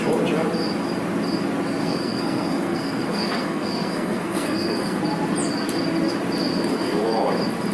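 Insect chirping steadily in short, evenly repeated pulses at one high pitch, over a low steady hum.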